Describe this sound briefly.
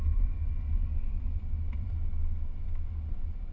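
Off-road 4x4 driving over soft desert sand, heard from a camera on its hood: a continuous deep engine and wind rumble that rises and falls in loudness.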